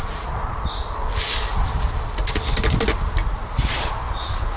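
Crunching and rustling of someone moving on snow and dry leaves while handling a small camp stove, with a few sharp clicks and knocks near the middle. A bird gives a short high call twice.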